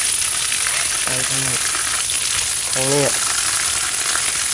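Steady hiss of background noise with two short, low voiced sounds from a man, like brief hums or grunts, about a second and a half and three seconds in.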